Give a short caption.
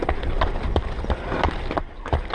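Cyclo-cross bike rattling over a rough dirt and leaf track.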